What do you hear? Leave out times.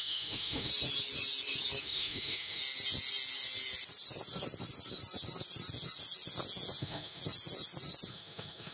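Electric angle grinder running against a steel sword blank, grinding the blade's edge down to its marked outline in several abruptly joined stretches with a steady motor whine.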